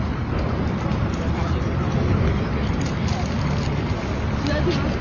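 Background chatter and steady outdoor noise, then a single sharp crack near the end: an air rifle firing a shot at balloons.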